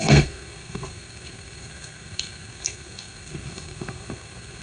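Small clicks and taps of a wooden box frame and its backing board being handled and fitted, with one sharper knock just after the start and a few faint clicks later on.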